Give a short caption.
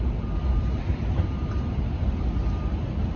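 Heavy truck's engine running with a steady low rumble as it moves the flatbed slowly.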